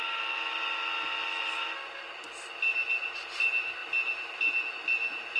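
A diesel locomotive horn sounded by a DCC sound decoder through the small speakers inside an Atlas HO-scale SD35 model: one blast of about two seconds. From about halfway through, the decoder's locomotive bell rings, about two dings a second.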